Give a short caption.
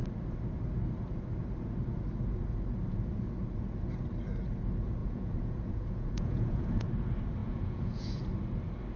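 Car road and engine noise heard from inside the cabin.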